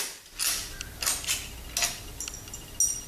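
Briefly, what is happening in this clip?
Steel valve-body bolts clinking and jingling together in the hand as they are taken out of a transmission's valve body: irregular light metallic clinks with a high ring, a few sharper knocks among them.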